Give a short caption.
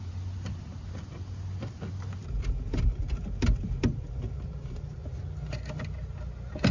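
Hand-tool work on metal.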